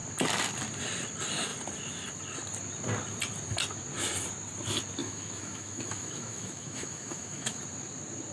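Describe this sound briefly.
Close-up eating sounds: scattered wet lip smacks and chewing clicks as fried fish is eaten by hand.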